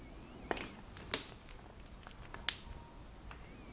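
Small plastic wiring connectors on a Yamaha PW-X e-bike motor's cable harness being worked apart by hand: a few sharp clicks and ticks, the loudest about one and a half seconds in.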